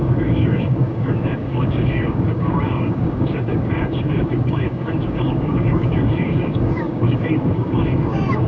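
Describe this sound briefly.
Steady low drone of a car driving, heard from inside the cabin, with indistinct speech going on over it.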